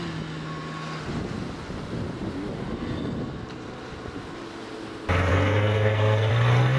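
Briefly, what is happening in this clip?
Surf and wind.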